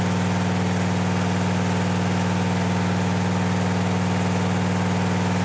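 Sharp ES-X11A front-loading drum washing machine in its spin cycle, the drum spinning at high speed: a loud, steady, deep hum with strong bass and vibration.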